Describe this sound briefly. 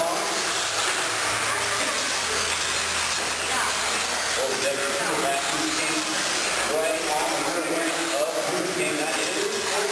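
Several 1/10 scale two-wheel-drive electric RC buggies racing on an indoor dirt track. Their 17.5-turn brushless motors whine, rising and falling in pitch as they throttle up and slow through the corners, over a steady rush of tyres on dirt.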